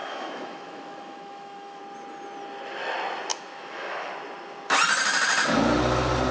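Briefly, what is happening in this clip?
A few light clicks and rustles.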